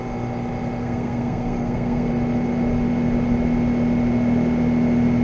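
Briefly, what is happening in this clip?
Carrier Comfort Series central air conditioner condensing units running, a steady compressor hum with fan noise that grows louder.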